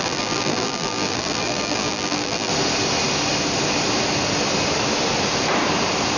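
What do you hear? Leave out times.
HOMAG CNC woodworking machining center running.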